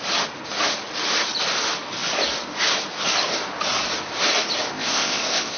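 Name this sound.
hands rubbing couscous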